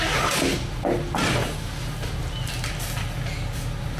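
Large truck tires dropped from a pickup bed onto the concrete, landing with heavy thuds: the loudest about half a second in and two more close after it.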